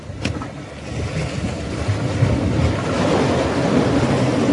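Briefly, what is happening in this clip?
Sea waves washing against the shore rocks.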